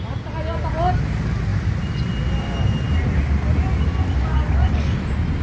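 Steady low outdoor rumble with faint, distant voices talking in snatches.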